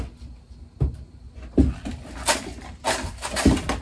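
Scattered light knocks and rustles of plastic cups, a seedling tray and potting soil being handled while seedlings are transplanted.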